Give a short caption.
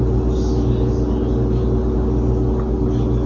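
A steady low machine hum with several pitches held constant under faint room noise; the dipping itself makes no distinct sound.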